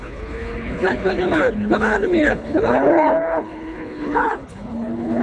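Cattle mooing repeatedly, several calls following and overlapping one another.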